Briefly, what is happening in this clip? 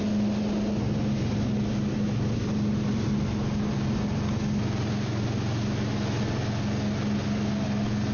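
Motor yacht's engines running steadily at cruising speed, a constant hum over the rush of water and wind.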